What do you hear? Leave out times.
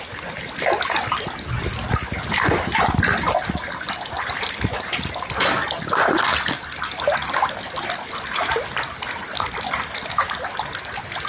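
Water in a concrete catfish pond splashing and sloshing as a crowd of catfish thrash at the surface. The splashes come irregularly.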